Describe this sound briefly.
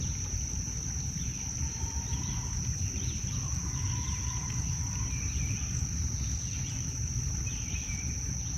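Insects trilling in one steady, unbroken high tone.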